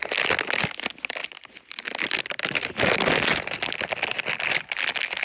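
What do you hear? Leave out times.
A Sour Jacks candy wrapper being opened by hand: irregular crinkling and rustling.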